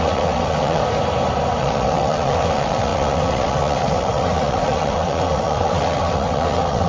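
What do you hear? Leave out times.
Powered dryer-vent cleaning equipment running steadily: a loud, even rush of air and motor that does not change, as lint is cleared from the vent duct.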